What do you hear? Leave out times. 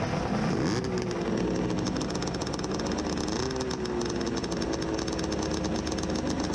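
Ski-Doo Pro Stock 800 three-cylinder two-stroke race snowmobile engine held at high revs on the drag-race start line, its pitch stepping up a couple of times.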